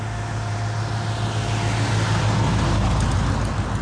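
Old pickup truck driving past with a steady low engine hum, growing louder as it passes about two to three seconds in.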